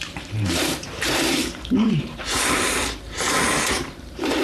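People slurping bibim ramen noodles, about four loud drawn-in slurps in a row, each under a second long.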